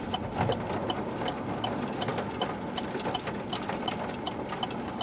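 A steady, evenly spaced ticking, about three ticks a second, over a constant haze of wind and background noise.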